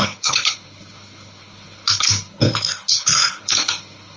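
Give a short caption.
Razer Huntsman Mini 60% optical-switch keyboard keys pressed in quick clusters of clicks.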